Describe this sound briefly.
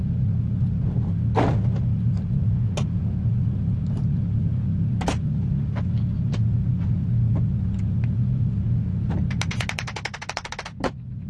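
Steady low rumble with scattered metallic clicks and clinks as machined steel parts of a lathe tap holder are picked up, set down and fitted together.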